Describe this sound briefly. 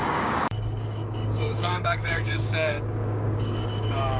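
Steady vehicle and traffic noise with a low engine hum.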